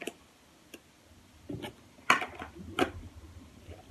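Slime being packed into a clear plastic bag by hand: a few faint clicks, then a run of short plastic rustling and handling noises from about two seconds in.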